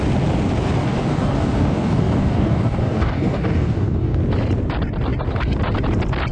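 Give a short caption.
Wind rush and road roar from a car-mounted camera at highway speed.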